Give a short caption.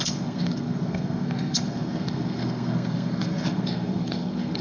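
Very young Himalayan kitten suckling at a nursing bottle: scattered small wet clicks and smacks, a few louder ones, over a steady low background hum.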